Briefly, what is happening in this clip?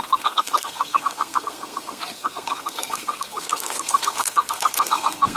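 Chukar partridge calling a long run of rapid clucking notes.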